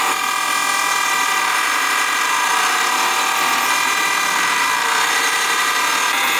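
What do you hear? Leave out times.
Chinese 6040 CNC router's spindle milling aluminium with a small end mill, a steady high whine with a layered cutting noise.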